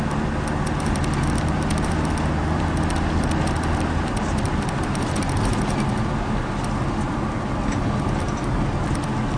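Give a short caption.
Car driving along an open road, heard from inside the cabin: a steady rumble of engine and tyres on tarmac.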